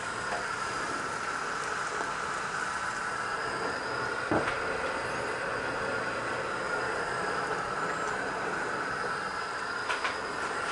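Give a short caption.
A pot of water with ramyun noodles boiling on a gas stove, giving a steady hiss. A few sharp knocks and clinks of a cooking utensil against the pot are scattered through it.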